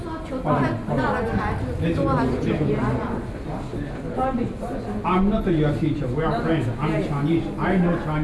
Town God's Temple, Shanghai - in the Temple
walking through tthe Temple, Binaural recording, Zoom H6+ Soundman OKM II